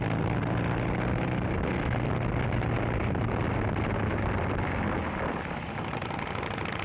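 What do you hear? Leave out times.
Triumph Bonneville's parallel-twin engine heard from on board while riding, over rushing wind and road noise.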